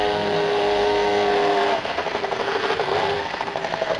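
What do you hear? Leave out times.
Small engines of children's mini motocross bikes running and revving.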